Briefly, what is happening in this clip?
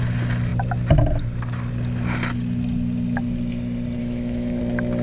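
Steady low hum picked up underwater through a camera's waterproof housing.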